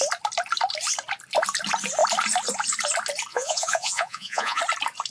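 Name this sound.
pouring water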